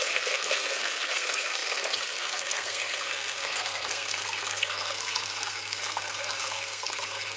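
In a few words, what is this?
water pump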